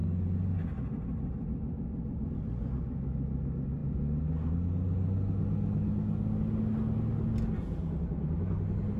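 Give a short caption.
Toyota Glanza Turbo's 1.3-litre turbocharged four-cylinder engine heard from inside the cabin while driving. Its pitch climbs under acceleration and drops back at each automatic gear change, several times over.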